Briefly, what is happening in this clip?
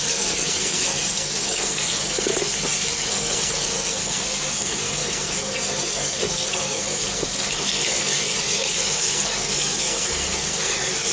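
Water running steadily from a tap, an even hiss.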